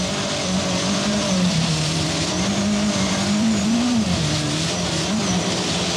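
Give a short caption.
Rally car engines revving hard and changing gear, the pitch climbing and dropping again and again, with some tyre noise.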